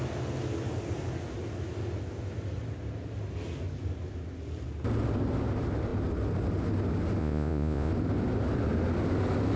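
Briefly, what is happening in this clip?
Dirt late model race cars with 604 crate V8 engines running at speed, their engine note rising and falling as they lap the track.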